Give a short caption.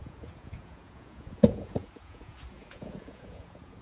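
Handling noise: a series of scattered sharp knocks and clicks.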